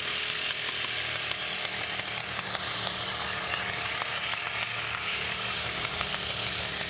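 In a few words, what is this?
tractor engine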